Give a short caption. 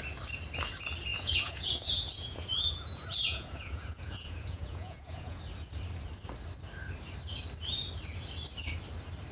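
Ambient insects trilling steadily at a high pitch, with scattered short, falling bird chirps and a low hum underneath.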